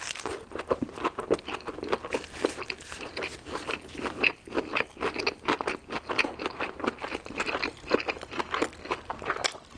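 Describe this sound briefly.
Close-miked biting and chewing of a Chick-fil-A Spicy Deluxe fried chicken sandwich: crunching of the crispy breaded fillet, with dense, irregular crackles that start suddenly with the first bite and go on throughout.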